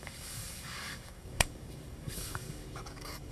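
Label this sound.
plastic packaging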